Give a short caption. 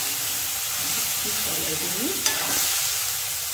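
Fiddlehead ferns sizzling in hot oil in an aluminium wok, with the clicks and scrapes of a spoon stirring them against the pan.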